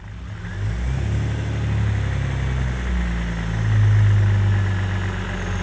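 2003 Jeep Grand Cherokee engine idling. Its sound dips right at the start, picks up again within the first second and swells about four seconds in.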